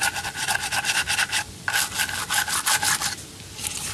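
Toothbrush bristles scrubbing the inside of an iPhone 5 housing that is wet with isopropyl alcohol, in quick short strokes. Two runs of strokes with a short pause between them, dying away near the end.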